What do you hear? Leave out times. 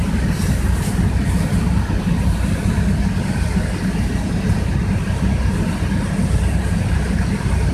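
Interior noise of a city bus: a steady, low engine drone with a throbbing pulse.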